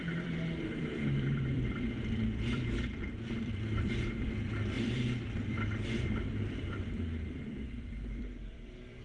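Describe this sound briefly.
Nissan Micra banger race car's engine heard from inside the stripped cabin, revving up and down as it is driven hard, with frequent sharp knocks and rattles.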